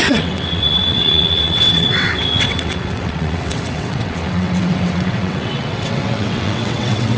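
Steady low outdoor rumble with a thin, high, steady insect-like tone for about two seconds, opened by a brief loud sound that falls in pitch right at the start.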